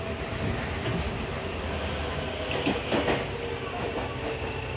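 Running noise of a Tokyu 1000 series electric train car: a steady rumble of wheels on rail with the hum of its GTO-VVVF traction equipment. About two and a half seconds in there is a quick cluster of clicks over rail joints.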